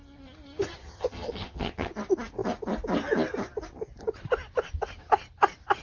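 A person laughing hard in rapid, repeated bursts, about three or four a second, the bursts growing sharper and more separate toward the end.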